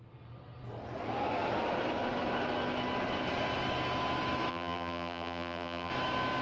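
Electric leaf blower switching on: its motor spins up over about two seconds to a loud, steady rush of air with a high motor whine. The sound changes abruptly near the end.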